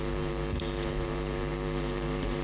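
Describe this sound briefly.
Steady electrical mains hum from the microphone and sound system.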